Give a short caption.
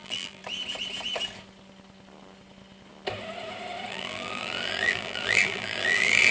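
Electric motor and drivetrain of an RC short-course truck revving with its wheels spinning in the air.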